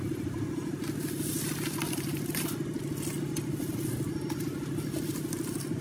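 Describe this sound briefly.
A steady low mechanical drone with a fast, even pulse, like a small engine running.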